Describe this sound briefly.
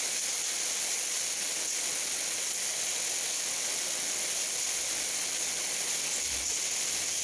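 Steady, even hiss of background noise.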